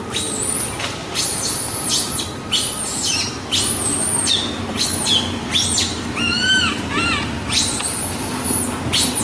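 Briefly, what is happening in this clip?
Baby macaque crying.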